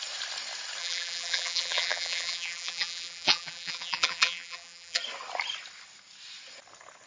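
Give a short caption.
Chicken and potato curry in a metal kadai sizzling hard as water is poured onto the hot fried masala, with a metal spatula stirring and knocking against the pan.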